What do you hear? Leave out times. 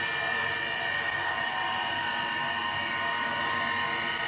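CNC wood turning lathe cutting a spinning wooden post, its spindle at about 517 rpm: a steady machine whine with several high tones over the rough noise of the cutter on the wood.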